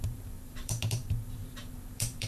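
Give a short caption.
Pockettype miniature keyboard's microswitches clicking as keys are pressed one at a time, slowly and unevenly, with short pauses between the sharp clicks.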